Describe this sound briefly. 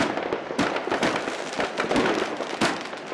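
Many fireworks and firecrackers going off at once: a dense, unbroken barrage of bangs and crackling.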